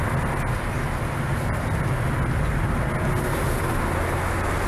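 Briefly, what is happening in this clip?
Ford Fiesta ST engine and tyre noise heard from inside the cabin.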